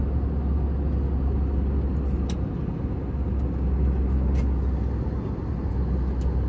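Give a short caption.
Airliner cabin noise: the steady rumble and rush of the engines and airflow, heard from inside the cabin at a window seat.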